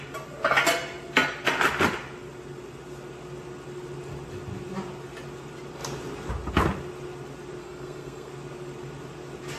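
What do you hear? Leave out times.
Baking pans, a sheet tray and a kitchen scale knocking and clattering as they are set down on a counter.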